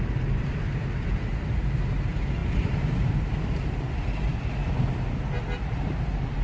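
Dodge Charger Hellcat's supercharged 6.2-litre Hemi V8 rumbling steadily with a deep, low exhaust note as it cruises alongside, heard from inside a neighbouring car, mixed with road noise. Its catalytic converters have been deleted.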